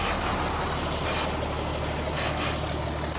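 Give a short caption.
International DT466E inline-six turbo diesel catching and running through a 4-inch straight-pipe stack with no muffler, heard from inside the cab.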